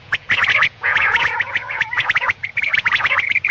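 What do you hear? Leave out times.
Quail calling.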